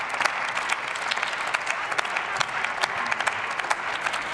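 Applause from members of parliament in the plenary chamber: a dense wash of many hands clapping at a steady level, following the end of a speech.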